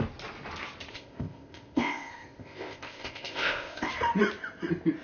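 Miniature long-haired dachshund giving short, high whines, about 2 s in and again towards the end, while it works at getting its toy out of a plastic laundry basket. There is a sharp knock right at the start.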